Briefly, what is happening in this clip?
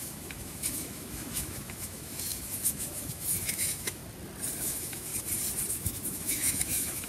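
Wooden knitting needles and thick wool yarn rubbing and clicking softly as stitches are worked.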